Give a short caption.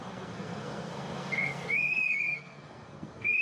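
A whistle blown in two loud trilling blasts.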